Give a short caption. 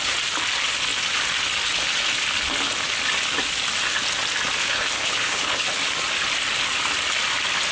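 Pieces of snakehead fish deep-frying in hot oil in a wok.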